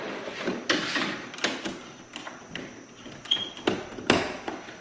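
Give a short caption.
Hands working wires in a metal breaker panel.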